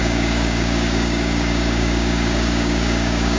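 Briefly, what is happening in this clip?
Engine of a Rapid single-axle tractor running steadily as it drives along.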